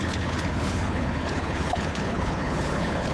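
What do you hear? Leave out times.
A steady low engine drone.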